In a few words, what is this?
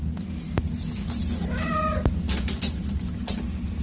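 cat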